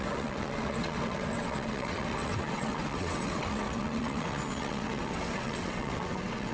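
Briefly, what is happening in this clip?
Shantui SD16L crawler bulldozer's diesel engine running as the dozer works. It turns louder.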